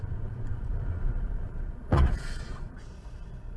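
Low, steady rumble of a car's cabin in slow traffic. Just over one and a half seconds in comes a single loud sudden thump, followed by a short hiss that fades out within about half a second.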